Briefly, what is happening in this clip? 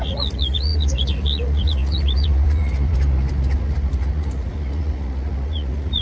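Small birds chirping in quick runs of short, high chirps.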